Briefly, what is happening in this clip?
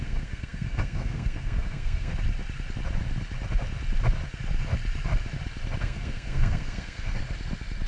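Footsteps of a person walking on a dirt path in a steady rhythm, over a low, fluctuating rumble on the body-worn camera's microphone.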